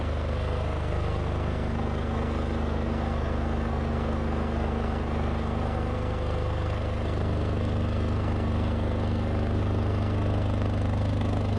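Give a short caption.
Powerzone PDG 8700SS soundproofed air-cooled diesel generator running steadily with a constant low drone. It is under a load of about 4400 watts of lamps.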